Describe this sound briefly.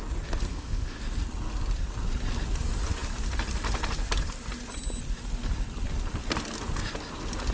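2023 Ibis Ripmo AF mountain bike on Maxxis Assegai tyres riding fast down a dirt trail: tyres running over dirt and the bike knocking and rattling over bumps, under heavy wind noise on the microphone.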